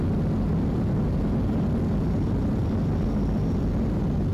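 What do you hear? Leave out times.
Loud, steady cabin rumble of an airliner rolling along the runway after touchdown.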